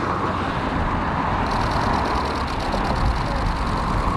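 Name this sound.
traffic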